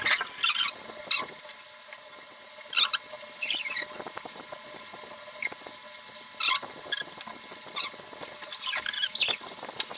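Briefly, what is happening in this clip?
Water pouring and splashing in a plastic tub as a wet kitten is bathed, with the kitten giving short high-pitched mews again and again.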